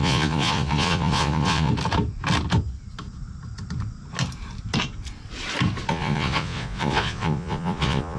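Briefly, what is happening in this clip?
Ratchet wrench clicking rapidly in long runs as the bolts of a new RV waste tank valve are snugged down.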